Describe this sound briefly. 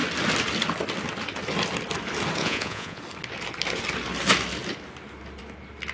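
Potting soil being handled: a plastic soil bag crinkling and crumbly soil scraped and pressed down by hand into a plastic plant pot.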